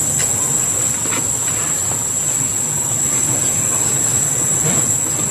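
Steady high-pitched insect drone, with a few faint short clicks or chirps over it.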